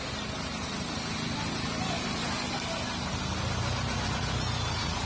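Loaded dump truck's diesel engine running as the truck moves slowly, with a low throbbing note that grows louder about three and a half seconds in as the engine is worked harder.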